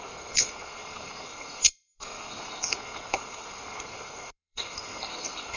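Two sharp knocks just over a second apart, a great spotted woodpecker's bill striking the plastic feeder dish, followed by a few faint high bird chirps and a short falling call near the end.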